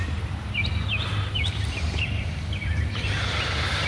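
Small birds chirping outdoors in short, repeated high notes over a steady low rumble, with a brief rustling hiss about three seconds in.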